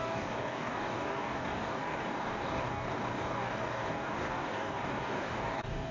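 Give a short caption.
Fire trucks idling.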